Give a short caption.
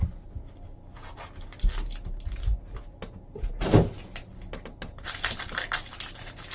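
Hands tearing open and crinkling a plastic trading-card pack wrapper.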